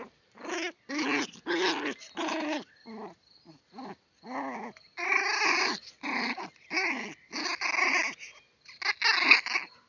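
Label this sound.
puppy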